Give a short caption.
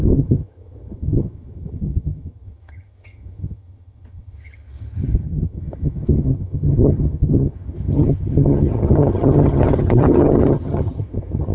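Wind buffeting a phone microphone.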